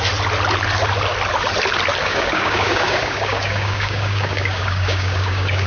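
Shallow stream babbling over a rocky riffle, a steady rushing with small crackling splashes, over a constant low rumble.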